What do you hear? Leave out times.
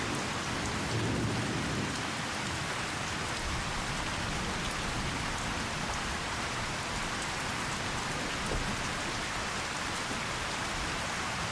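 Storm wind blowing hard across the microphone.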